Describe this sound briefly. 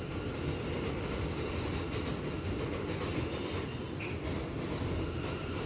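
R179 subway car running through a tunnel at speed: a steady rumble of wheels on rail with rattling.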